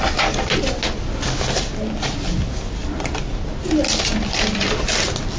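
Pages of a handmade paper junk journal being turned and unfolded by hand: soft rustling and crinkling of paper, with a louder flurry of rustling about four seconds in.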